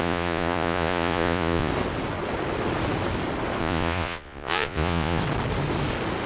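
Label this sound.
wind noise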